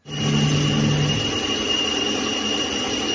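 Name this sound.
metal lathe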